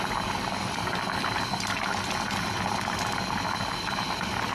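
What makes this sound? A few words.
boiling water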